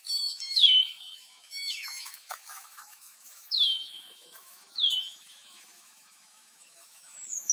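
Baby monkey's high-pitched squeaking calls: a string of short calls, each dropping in pitch, and a longer falling call near the end. These are the calls of a baby left alone without its mother.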